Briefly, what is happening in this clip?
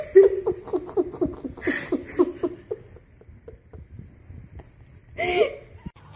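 A person laughing hard in quick repeated bursts.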